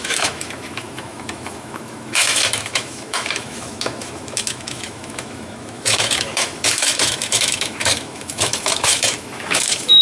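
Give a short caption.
Plastic LCD bezel of a Toshiba P750 laptop being pried off by hand: runs of sharp snapping clicks as its clips pop loose, in several clusters with quiet gaps between.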